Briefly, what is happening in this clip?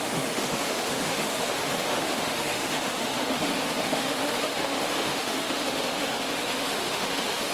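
Karst spring water gushing up out of the ground and splashing and foaming down over rocks: a loud, steady rush of water.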